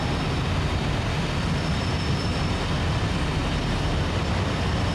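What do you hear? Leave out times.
LNER A3 Pacific steam locomotive 60103 Flying Scotsman and its train of coaches running through the platform: a steady rolling noise of wheels on rail.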